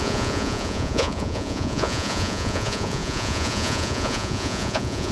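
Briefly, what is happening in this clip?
Heavy rain on a moving car's roof and windshield over the steady low rumble of the car driving, with a few scattered sharp taps.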